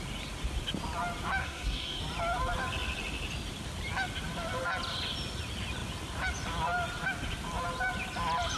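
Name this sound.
goose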